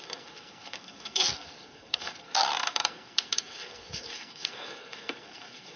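A nylon zip tie being ratcheted tight around a wiring harness: a short zip about a second in and a longer one about halfway through, with light clicks and rustles of handling around them.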